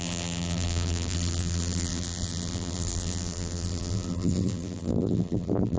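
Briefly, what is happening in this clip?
Car rolling slowly over a muddy, rutted dirt road, heard from inside the cabin: a steady low engine and tyre rumble with a high hiss.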